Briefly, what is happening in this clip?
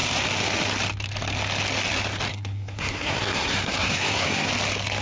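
Clear plastic bags crinkling as wrapped decorations are grabbed and handled.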